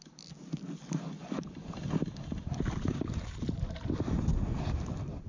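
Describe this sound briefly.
Spinning reel and rod being handled close to the microphone: irregular mechanical clicking, ratcheting and knocks, with a low rumble throughout.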